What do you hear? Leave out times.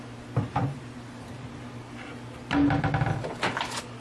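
Kitchen handling noises: scattered light clicks and knocks of things being picked up and set down.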